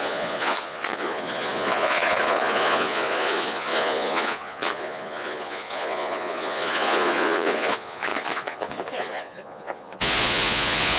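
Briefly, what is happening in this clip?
Skateboard wheels rolling over rough tarmac, the rumble swelling and fading as the board passes, with sharp clacks of the board popping and landing.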